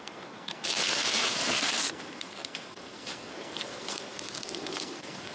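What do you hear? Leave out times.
Rustling and crackling of moss, twigs and dry plant matter being handled.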